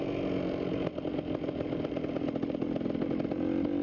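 KTM EXC two-stroke dirt bike engine running on a trail ride, its note easing off slightly, then running uneven with a rapid crackle from about a second in.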